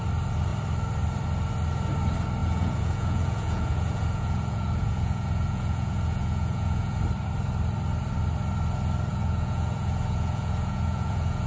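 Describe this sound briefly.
The engine of a shed-delivery truck and trailer runs steadily under a faint steady whine while the remote-controlled trailer slides a shed off its deck.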